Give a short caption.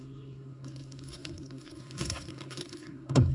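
Light metallic clicking and rattling of fishing tackle being handled on a bass boat's deck over a steady low hum.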